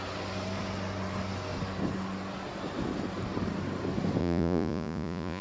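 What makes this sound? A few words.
combine harvester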